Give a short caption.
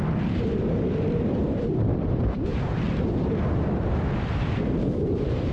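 Freefall wind buffeting the camera's microphone during a skydive: a loud, steady rush of air with a wavering tone running through it.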